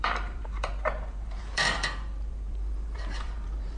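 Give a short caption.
Metal clinks and taps of a screwdriver and screws against a ceiling fan's motor hub and blade brackets as the blade screws are tightened: several separate knocks.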